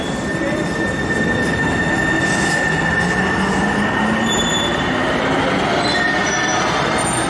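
Link light rail train pulling out of the station and picking up speed, with continuous wheel-on-rail running noise. A steady high tone fades out about four and a half seconds in, and a low hum rises in pitch about two and a half seconds in as the train accelerates.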